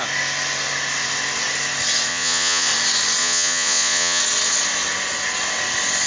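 Pressure washer running steadily, its high-pressure water jet hissing against cooling-tower fill panels over a constant machine hum. The sound cuts in abruptly just after the start.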